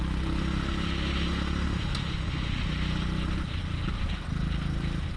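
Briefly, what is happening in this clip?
Go-kart engine heard from onboard the kart, running at full throttle in short pulls: its pitch climbs again and again as it accelerates out of the corners and drops back when the driver lifts for the next one.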